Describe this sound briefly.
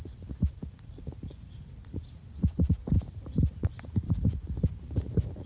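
Wind buffeting the microphone: an uneven low rumble broken by irregular dull thumps.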